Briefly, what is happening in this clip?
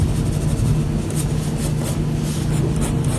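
Pencil scratching on paper in faint, quick, short strokes as a drawing is shaded, coming in bursts with short pauses between them.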